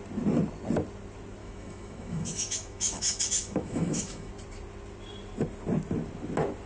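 Fingers handling a shrink-wrapped cardboard smartwatch box: scattered soft taps and knocks on the box, crisp scratching of the plastic wrap about two and a half to three and a half seconds in, one sharp tap about six and a half seconds in, and a low thump near the end.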